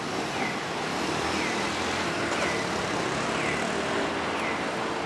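Road traffic noise that swells as a vehicle passes, with a short falling chirp repeating about once a second.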